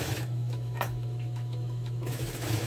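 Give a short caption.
Industrial sewing machine stitching an invisible zipper in several short runs.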